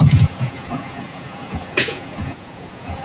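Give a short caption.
Typing on a computer keyboard, picked up by an open microphone on a video call.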